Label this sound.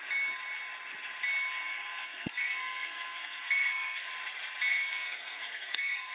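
model train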